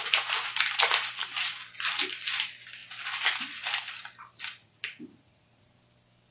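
Paper dollar bills crinkling and rustling as a capuchin monkey rolls and crumples them in its hands. The crinkling thins out and stops about four and a half seconds in.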